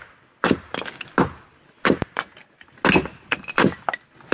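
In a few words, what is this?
wood splitting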